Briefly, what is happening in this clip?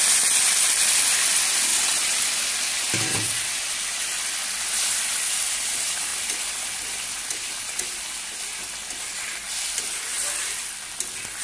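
Water poured into hot fried masala in a kadai, hissing and sizzling hard.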